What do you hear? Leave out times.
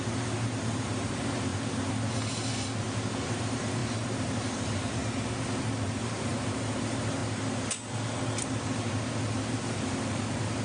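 Lincoln Electric submerged arc welding system running while flux is laid around the torch: a steady machine hum.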